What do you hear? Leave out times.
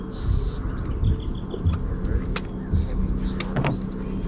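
Low rumble of wind on the microphone over open water.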